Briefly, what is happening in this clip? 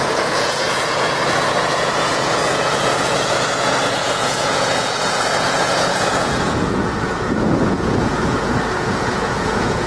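Forage harvester chopping maize with a tractor and silage wagon running alongside.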